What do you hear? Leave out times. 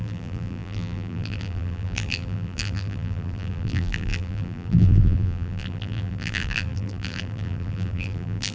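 Scattered light metallic clicks and taps from an adjustable wrench and reel parts as the loose clicker mount on a Penn International 30VSX reel is tightened down. Four dull knocks of handling come through.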